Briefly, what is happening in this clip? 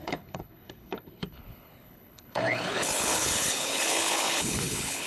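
A few light clicks and taps from marking the tile.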